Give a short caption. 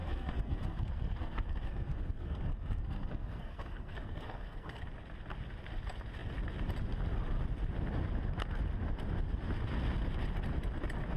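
Wind rushing over a GoPro's microphone, with the rumble and rattle of a mountain bike riding fast over a rough dirt trail. A few sharp knocks come from bumps along the way.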